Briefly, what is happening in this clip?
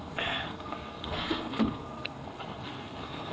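Handling noise on a plastic fishing kayak while a hooked bass is brought in: rattles and knocks of rod and landing-net gear against the hull.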